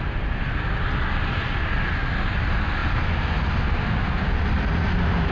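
SEPTA Silverliner IV electric commuter train approaching from a distance: a low, steady rumble that grows slowly louder.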